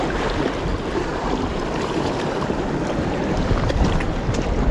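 Sea waves breaking and washing over rocks in the shallows, a steady rushing hiss, with a few faint ticks near the end.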